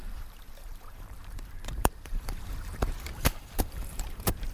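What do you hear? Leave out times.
Wind rumbling on the microphone over water lapping at a kayak on choppy water.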